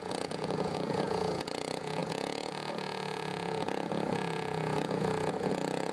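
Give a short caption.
Garden tractor engine running hard, its pitch wavering up and down as it revs.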